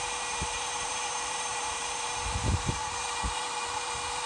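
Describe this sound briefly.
DeWalt trim router on a homemade gantry CNC machine spinning at high speed with a steady high whine, its bit engraving the outline of an instrument panel cutout into a test sheet.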